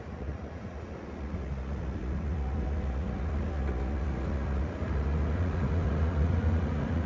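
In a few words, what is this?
diesel engine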